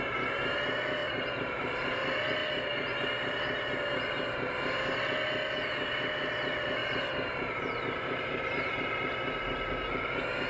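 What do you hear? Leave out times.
1/14-scale RC hydraulic excavator working: a steady mechanical whine over a fast, even rattle.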